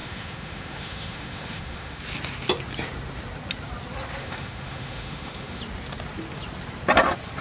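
Banana leaves being handled and okra set down on a metal charcoal-grill grate, with a short knock near the end followed by a sharp click. Faint bird chirps sound in the background.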